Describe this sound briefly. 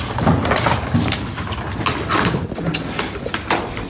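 Irregular rustling and swishing of paper: large paper envelopes and stacks of magazines being handled and slid into envelopes.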